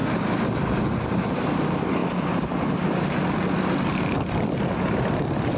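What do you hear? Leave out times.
Vehicle travelling at highway speed: a steady engine hum under a loud, even rush of wind and road noise.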